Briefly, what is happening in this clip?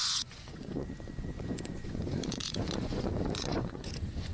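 Large spinning fishing reel working under a fighting fish, in many short, irregular bursts of ratcheting clicks and whirs, over a steady low rumble of wind on the microphone.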